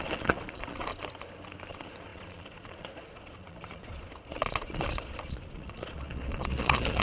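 Mountain bike riding downhill over a rocky forest trail: tyres rolling over stones and the bike rattling and clicking, with wind rumble on the microphone at the start and the rattles getting busier from about four and a half seconds in.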